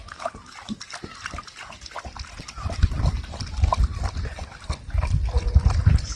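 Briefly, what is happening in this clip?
Water pouring and glugging from a plastic jerrycan into a hollow in a heap of dry cement mix, with faint animal calls in the background.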